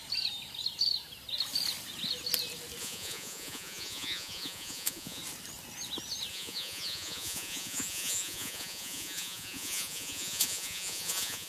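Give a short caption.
Many small birds chirping in quick repeated calls over a steady outdoor background.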